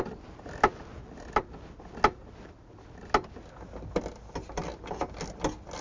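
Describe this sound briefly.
Socket wrench with a 9/32 socket ratcheting as it backs out radio mounting screws.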